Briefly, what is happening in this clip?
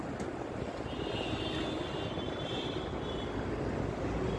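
Steady road noise and wind from a vehicle on the move, with traffic running alongside.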